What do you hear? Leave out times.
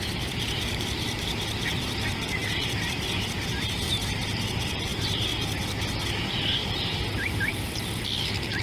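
Outdoor bush ambience: birds chirping and insects over a steady hiss.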